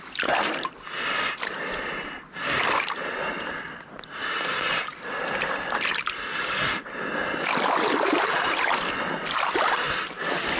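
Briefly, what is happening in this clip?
A boot stepping and pressing into wet mud and shallow creek water, squelching and splashing in irregular strokes as mud is worked down by foot.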